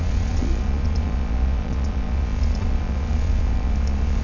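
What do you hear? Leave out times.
Steady electrical hum with faint, irregular clicks of a computer mouse and keyboard in use.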